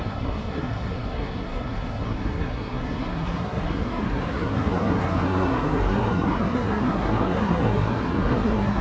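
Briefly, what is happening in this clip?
Steady rushing wind noise buffeting the microphone, with an uneven low rumble.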